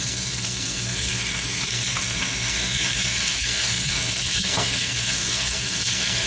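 Raw beef sirloin pieces sizzling in hot olive oil in a preheated cast iron pan, the sizzle swelling as the meat goes in, while a wooden spatula stirs them with a few light knocks against the pan.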